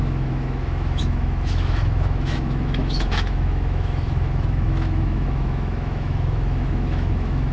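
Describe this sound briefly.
Engine on board a motorized outrigger fishing boat running at a steady, even hum.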